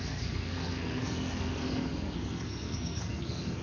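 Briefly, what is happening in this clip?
A motor vehicle engine running close by.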